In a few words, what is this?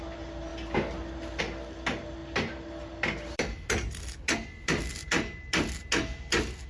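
hammer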